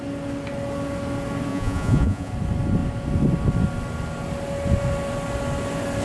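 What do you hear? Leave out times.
Steady machine hum from a powered-up Haas TL-4 CNC lathe, several fixed pitches over a noisy wash that grows slightly louder.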